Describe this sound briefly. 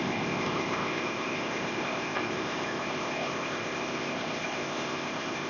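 A machine running at a steady, unchanging speed, giving an even engine-like drone.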